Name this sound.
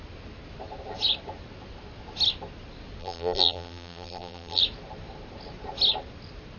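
sparrow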